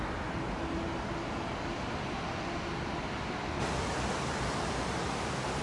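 Steady outdoor ambient noise, an even hiss with no distinct events. About four seconds in it changes to a brighter hiss.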